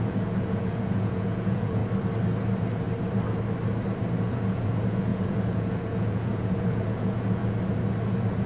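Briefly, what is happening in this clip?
Steady mechanical hum of a fan or motor running.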